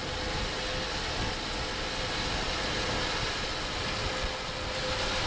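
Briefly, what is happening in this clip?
Versatile 365 tractor running steadily under load, pulling a tillage tool through corn stalks: a steady engine rumble under a constant mid-pitched tone and an even hiss.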